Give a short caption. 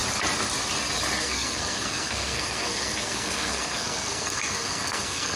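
Browned masala sizzling and bubbling steadily in a pan over a gas burner while raw chicken pieces are dropped in, with a few faint clicks.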